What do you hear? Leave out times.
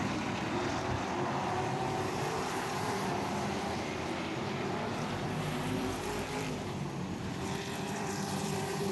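Pack of stock-car race trucks running at speed around a short oval, their engines blending into a loud, steady drone. The pitch sweeps up and down several times as the trucks come past and move away.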